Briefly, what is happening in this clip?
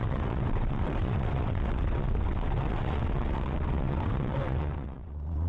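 Steady road and engine noise of a car driving through a tunnel, heard from inside the car.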